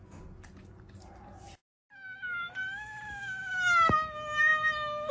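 Domestic cat giving a long drawn-out meow that follows a short first note, its pitch slowly falling, with one sharp click partway through.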